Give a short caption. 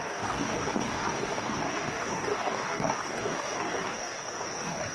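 Shallow forest stream running over rocks, a steady rush of water, with a steady high-pitched tone above it and occasional light knocks.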